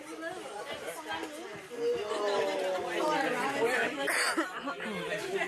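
Several people chattering and talking over one another, louder in the second half, with a short sharp rustle about four seconds in.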